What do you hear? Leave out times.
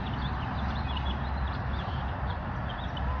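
Outdoor pond-side ambience: a steady low rumble with many short, high chirps of small birds scattered through it.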